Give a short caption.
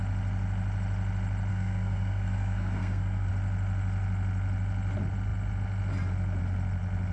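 A Case 1840 skid steer loader's four-cylinder Cummins diesel engine running steadily with a deep, even hum while the loader works its bucket and manoeuvres on over-tire steel tracks.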